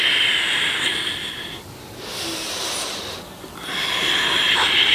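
A person breathing audibly in time with a yoga twist: two long breaths of about two seconds each, with a short pause between them.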